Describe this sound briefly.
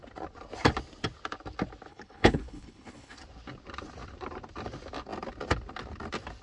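Irregular knocks and clicks of hands working plastic steering-column trim in a car cabin, about a dozen sharp knocks spread out with quieter handling noise between.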